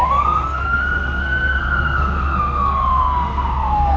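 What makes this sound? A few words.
siren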